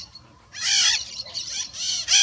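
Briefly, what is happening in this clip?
Red-shouldered macaws (maracanã-pequena) calling in a racket: a quick run of short, shrill squawks repeated over and over.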